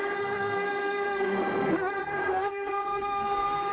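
A man's voice singing Kurdish maqam, holding one long note at a steady pitch, with a brief waver about halfway, against violin accompaniment.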